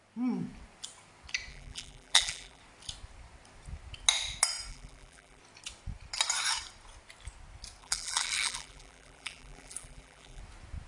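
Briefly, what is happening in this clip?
Metal spoon clinking and scraping against a plate of food during eating, in several separate bouts.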